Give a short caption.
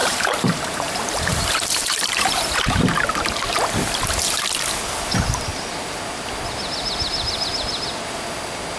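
Canoe paddle strokes in calm lake water.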